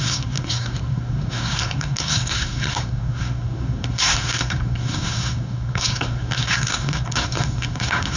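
Yu-Gi-Oh trading cards being handled and flipped through by hand: faint scattered rustles and small snaps of card stock, over a steady low hum.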